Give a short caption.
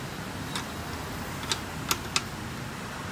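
Vehicle engines and road traffic.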